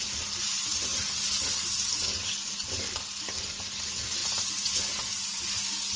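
Sliced taro (arvi) frying in hot oil in a metal kadhai, with a steady sizzle, while a wooden spatula stirs and scrapes the pieces and spices around the pan in irregular strokes.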